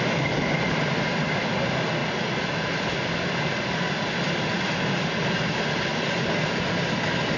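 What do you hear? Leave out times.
Diesel-hauled freight work train passing close by.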